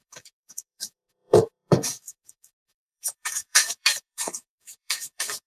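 A deck of tarot cards being shuffled by hand: two duller knocks about a second and a half and two seconds in, then a run of quick, light card flicks through the second half.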